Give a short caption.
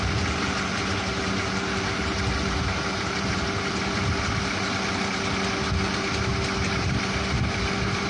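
A motor running steadily, giving a constant low hum with a held tone.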